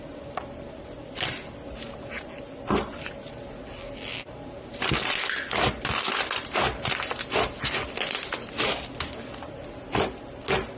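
Thick slime squeezed and kneaded by hand, with trapped air popping in it: a few single sharp pops, then a dense run of crackling pops lasting about four seconds from the middle, then two more pops near the end.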